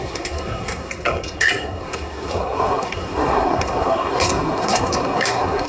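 Scattered light clicks and knocks of a gate lamp's black metal frame parts being handled and fitted together, a few sharper taps among them.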